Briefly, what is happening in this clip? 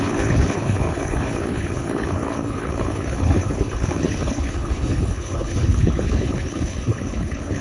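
Giant-scale electric RC Chinook tandem-rotor helicopter in flight: its two SAB rotor heads beat a fast, continuous blade chop over the whine of its Scorpion HKIII brushless motor.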